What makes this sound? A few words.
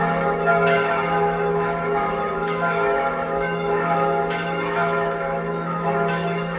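church bell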